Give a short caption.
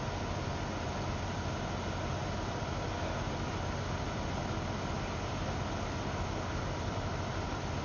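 Steady low rumble of idling vehicle engines with traffic noise.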